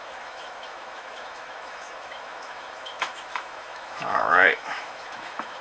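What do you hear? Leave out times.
Steady low hiss with a few light clicks and taps as a soldering iron and a wire are handled on a cutting mat.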